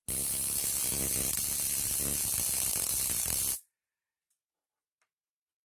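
Homemade battery-powered stun gun's step-up high-voltage module arcing across its output electrodes: a loud, harsh electric buzz that starts and stops sharply, lasting about three and a half seconds.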